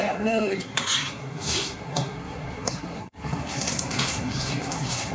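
Fork and spoon clinking against a plate during a meal: a few separate sharp clinks, after a brief bit of voice at the start.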